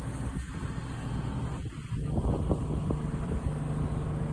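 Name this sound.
boat engine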